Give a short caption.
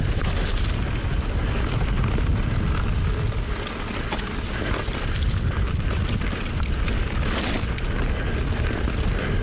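Mountain bike descending an enduro race stage: a steady low rumble of wind buffeting the microphone, with occasional knocks and rattles from the bike over rough ground.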